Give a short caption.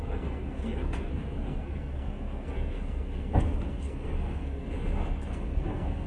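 Passenger train running, heard from inside the carriage: a steady low rumble of wheels on rails with scattered clacks.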